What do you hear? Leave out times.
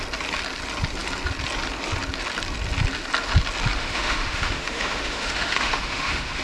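Mountain bike rolling along a dirt road: a steady hiss of tyres on loose gravel, with scattered knocks and rattles from bumps.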